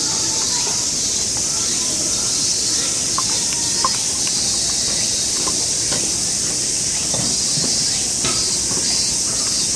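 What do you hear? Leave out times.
Steady chorus of summer cicadas, a high, even hiss that carries on without a break.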